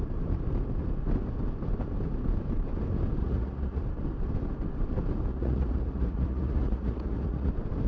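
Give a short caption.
Kawasaki Versys 650's parallel-twin engine running steadily at highway cruising speed, mixed with a constant rush of wind and road noise.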